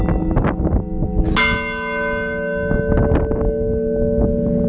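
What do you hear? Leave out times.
Bronze church-tower bells tolling a clamor, the Spanish toll for the dead.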